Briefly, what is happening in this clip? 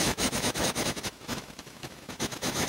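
Colored pencil shading on paper, faint quick back-and-forth strokes scratching on the card.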